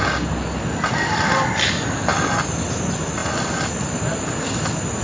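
Insects, crickets or cicadas, keeping up a steady high-pitched trill that grows louder about two seconds in.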